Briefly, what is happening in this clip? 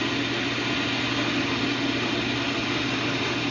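Ramco horizontal metal-cutting band saw running with nothing in the vise.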